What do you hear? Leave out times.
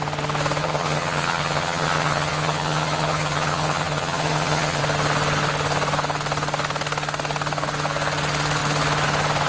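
RotorWay Exec 90 light helicopter hovering low, its piston engine and rotor running at a steady drone with a constant low hum and no change in pitch or level.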